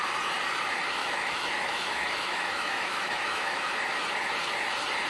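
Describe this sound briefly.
Ryobi heat gun running steadily, its fan blowing hot air onto tail light tint film to soften it.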